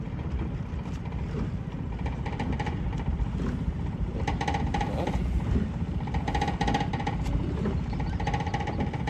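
Small motor boat's outboard engine running steadily under way, with a low rumble and wind on the microphone. From about halfway through, a higher pitched tone swells in and out roughly every two seconds.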